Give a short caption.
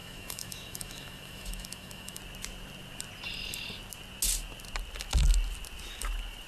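Cooking prep by hand.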